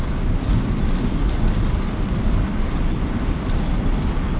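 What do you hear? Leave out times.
Wind buffeting the microphone while cycling, a steady low rumble.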